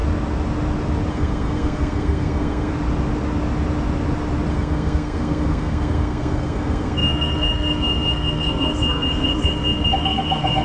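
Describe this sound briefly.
Steady hum of a Singapore MRT train standing at a platform with its doors open, its electrics and ventilation giving a low rumble and a held tone.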